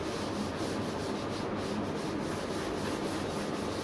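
Blackboard being wiped clean with a hand-held duster, a steady scrubbing in quick back-and-forth strokes, about four a second.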